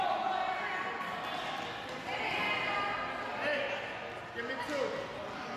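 Children's voices shouting and cheering, echoing in a gymnasium.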